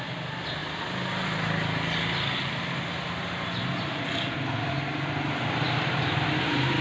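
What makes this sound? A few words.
vehicle engine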